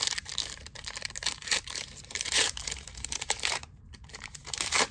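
A foil trading-card pack being torn open and its wrapper crinkled in the hands: irregular crackling rips and rustles, louder about halfway and again near the end, with a brief lull just before the last.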